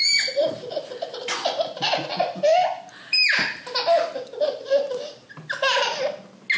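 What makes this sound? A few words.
toddler laughter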